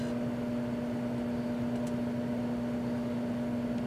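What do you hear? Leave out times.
Proctor-Silex microwave oven running with a steady electrical hum, while LED lights burn inside it.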